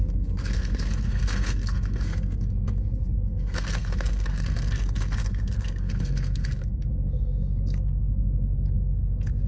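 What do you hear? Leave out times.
Food wrapper rustling and crinkling in several bursts.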